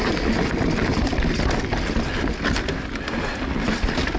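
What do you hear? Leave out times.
A 2022 Transition Sentinel full-suspension mountain bike descending a rough trail: the tyres roll over dirt and rock with a steady low rumble and constant rattling and knocking from the bike.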